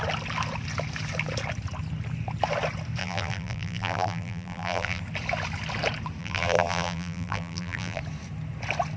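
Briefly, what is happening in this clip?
Shallow water splashing and sloshing in irregular strokes as a person wades and scoops along the bottom with a plastic basket, over a steady low hum.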